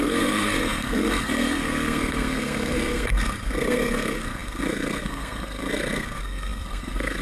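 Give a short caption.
KTM 500 EXC enduro bike's single-cylinder four-stroke engine revving up and down as it is ridden over rough trail, with clatter and knocks from the bike and ground.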